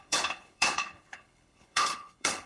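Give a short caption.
Hand hammer striking a hot 5/8-inch square bar on an anvil, upsetting a square corner.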